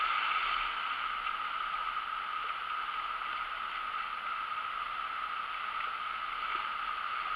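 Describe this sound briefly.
Steady rush of whitewater rapids on a river running high, at about 1800 cfs.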